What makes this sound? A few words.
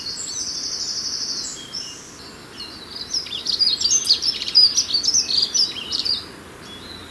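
songbird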